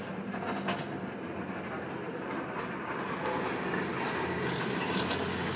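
Steady running noise of a moving vehicle heard from inside: road noise and a low engine drone, with a few light clicks.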